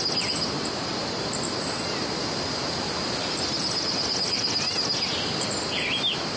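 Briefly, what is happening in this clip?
Nature ambience: a steady high insect drone.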